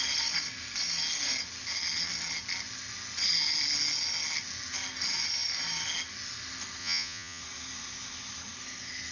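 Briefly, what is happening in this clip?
Rotary tool with a fine-grit diamond burr grinding the edge of a hole drilled in a glass bottle, in short on-off passes as the burr touches the glass and lifts away.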